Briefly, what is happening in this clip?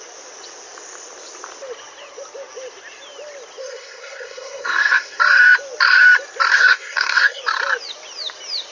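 Swainson's spurfowl calling its territorial call.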